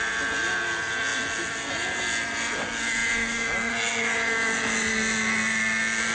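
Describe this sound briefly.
Thunder Tiger Raptor 50 nitro RC helicopter flying overhead: a steady high buzz from its glow engine and rotors, the pitch shifting slightly as it manoeuvres.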